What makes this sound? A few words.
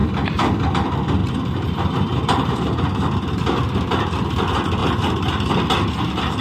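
tractor engine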